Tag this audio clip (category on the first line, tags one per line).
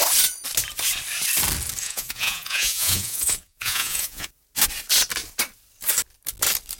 Sound effects > Human sounds and actions
assassination
blood
Dare2025-09
execution
killing
slaying
stab